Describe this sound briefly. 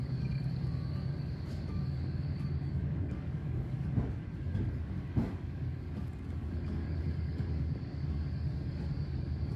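Passenger train heard from inside the carriage while under way.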